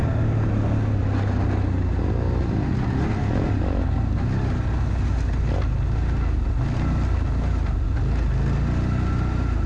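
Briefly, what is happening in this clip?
Pit bike's single-cylinder engine running continuously under way.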